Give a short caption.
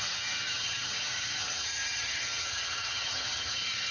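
Hand-held corded circular saw running and ripping a long straight cut through a sheet of wood board, a loud steady sawing noise with no pause.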